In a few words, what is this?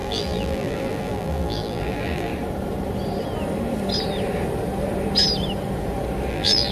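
bird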